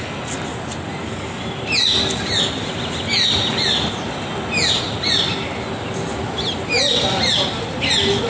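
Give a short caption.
Rose-ringed parakeet calling.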